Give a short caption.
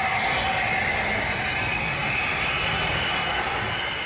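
A small steam tank locomotive and its vintage passenger coaches rolling slowly past at close range: a steady noise of wheels and running gear that gradually fades as the engine draws away.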